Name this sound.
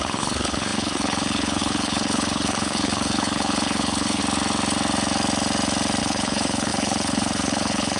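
small engine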